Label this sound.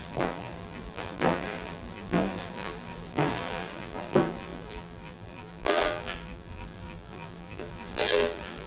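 alarm clock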